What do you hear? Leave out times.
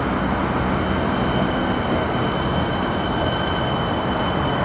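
Siemens Nexas electric train pulling slowly into a station platform: a steady rumble of wheels and running gear on the rails.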